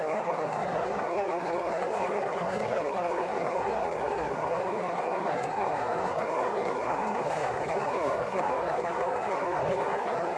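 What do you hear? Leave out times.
Passenger train running steadily, heard from on board as an even rolling noise of wheels on rail, with a few faint clicks from rail joints.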